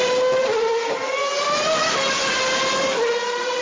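Formula One car's 2.4-litre V8 engine at high revs, loud, its pitch climbing and then dropping at each upshift, about three times.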